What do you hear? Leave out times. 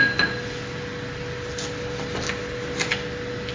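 Light kitchen clinks and taps as an orange is cut in half with a knife beside glass bowls on a wooden tray.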